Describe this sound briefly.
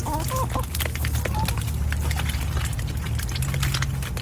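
Ducks and chickens feeding from a tub of water hyacinth: a dense run of small wet clicks and splashes as bills dabble and peck in the water and leaves.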